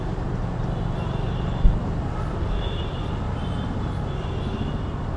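Motorcycle engine running steadily while riding in city traffic, heard from the handlebar-mounted camera along with road and wind noise. There is a brief thump a little under two seconds in.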